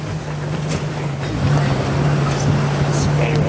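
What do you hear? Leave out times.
A jeep's engine drones steadily as it drives over a rough off-road trail, with wind on the microphone.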